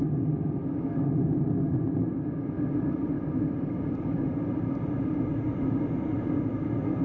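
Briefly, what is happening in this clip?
Airliner cabin noise on the approach to land: a steady low drone of the engines and the air rushing past the fuselage, heard from a seat over the wing.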